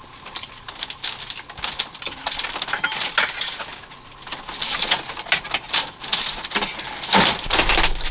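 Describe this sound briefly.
Forest insects keep up a steady high-pitched drone.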